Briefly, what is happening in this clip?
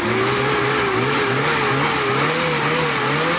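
1991 Suzuki Katana's four-cylinder carburetted engine revved by hand at the throttle linkage. The revs are held up, rising and dipping a few times.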